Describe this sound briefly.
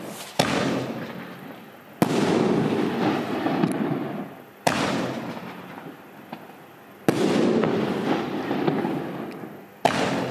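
Evolution Fireworks Sonnet 9 single-shot firework shells going off one after another.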